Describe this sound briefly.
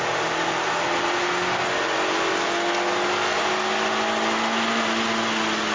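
Suzuki Swift Sport's four-cylinder engine, heard from inside the cabin, pulling hard as the car accelerates.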